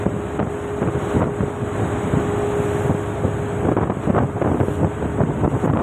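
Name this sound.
wind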